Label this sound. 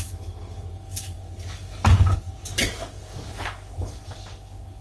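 onion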